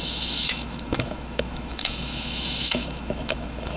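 Two short hissing bursts, each ending in a loud sharp click, about two seconds apart, with fainter clicks in between.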